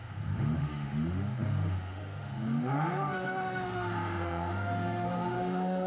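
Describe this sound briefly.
BMW 535i's turbocharged inline-six launching hard from a standstill and accelerating away.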